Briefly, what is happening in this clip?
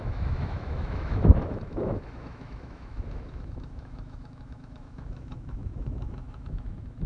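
Wind buffeting a helmet-mounted camera's microphone.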